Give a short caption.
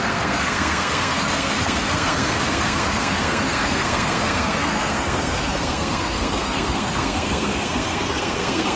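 Stream water rushing steadily over rocks, with a small waterfall splashing into a rock pool.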